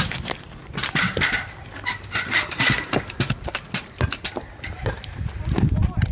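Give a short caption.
Basketball bouncing: sharp, irregular thuds.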